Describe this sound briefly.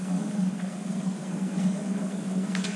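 Steady low mechanical hum.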